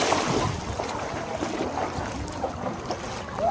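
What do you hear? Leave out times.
Feet sloshing and splashing as several people wade through shallow seawater, with waves washing and wind noise on the microphone.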